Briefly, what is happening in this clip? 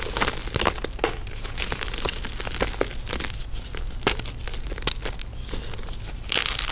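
A slab of yellow gym chalk being squeezed and crumbled by hand into a bed of loose gym chalk and baby powder: dense, dry crunching and crackling as the chunks break down into powder, with sharper cracks here and there.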